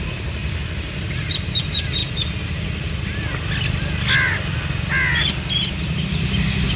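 A bird calls twice, about three and a half and four and a half seconds in, with a few faint high chirps earlier, over a steady low rumble.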